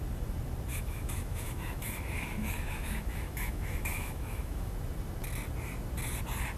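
Red felt-tip marker drawn across paper on a clipboard in a run of short, irregular strokes, starting about half a second in with a brief pause a little past the middle. A steady low hum runs underneath.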